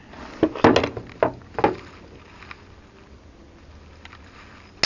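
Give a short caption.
A few sharp clicks and light knocks from pliers working on the wiring and plastic parts of a water purifier's cooling unit, in two clusters with a quieter spell between.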